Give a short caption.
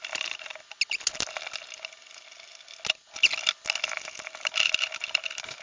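Hand screwdriver driving screws into the metal fittings of a freebord's wheel and binding plates.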